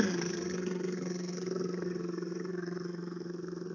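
A man's voice humming one low note. It drops in pitch at the start and is then held steady for about four seconds.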